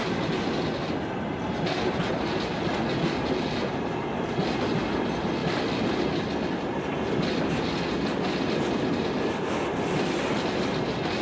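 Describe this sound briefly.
Freight train of open-top wagons rolling past at close range: a steady, loud noise of steel wheels on rails, broken by the clicks of wheels passing over rail joints.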